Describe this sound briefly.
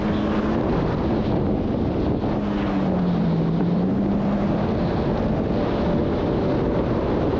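Yamaha GP1800R SVHO jet ski's supercharged four-cylinder engine running at a steady cruising speed.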